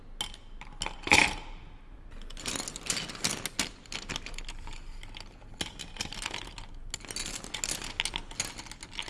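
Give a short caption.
Irregular clicking and rattling, dense clusters of small sharp ticks and clatters with short pauses between them.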